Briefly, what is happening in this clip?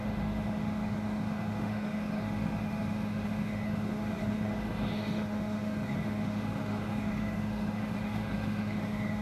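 Bell 407 helicopter's turboshaft engine and rotors running, heard from inside the cabin as a loud, steady drone with a few steady tones.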